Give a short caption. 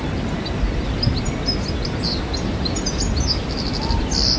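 Small birds chirping on and off over a steady low background rumble.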